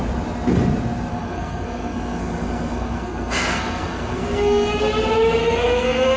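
Mitsubishi GTO-VVVF inverter traction motors of a Yokohama Municipal Subway 3000A train starting off, a whine that begins about halfway through and climbs steadily in pitch in several layered tones as the train accelerates away. Before it, a low thump about half a second in and a sharp click a little before the whine begins, over the steady hum of the standing train.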